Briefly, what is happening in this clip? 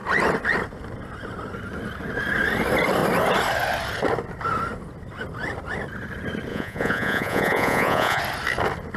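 The 3670 2500KV brushless motor of a 1:10 JLB Racing 21101 RC truggy whining in repeated bursts as the throttle is worked, its pitch rising as it speeds up, with tyres scrabbling in loose dirt and occasional knocks from landings and tumbles.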